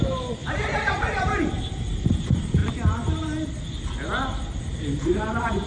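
People's shouts and calls during a cricket game, several short high cries in turn. A couple of sharp knocks come about two and a half seconds in, the second the loudest sound.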